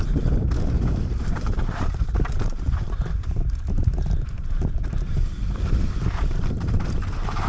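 Mountain bike descending a rough enduro trail at speed: tyres and frame rattling with many small knocks, under heavy wind buffeting on the microphone.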